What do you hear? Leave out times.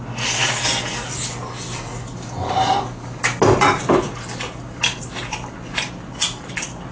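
Close-up eating sounds of meat being bitten, chewed and sucked off a gamjatang pork bone.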